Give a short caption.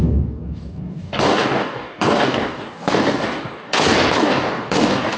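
Gunfire in a built-up area.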